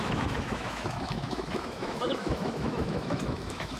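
Wind buffeting the action-camera microphone as a steady rumble, over water rushing and splashing along the hull of a moving boat.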